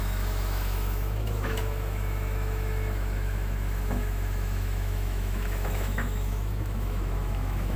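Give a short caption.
Hitachi hydraulic excavator's diesel engine running steadily under load, heard from the cab.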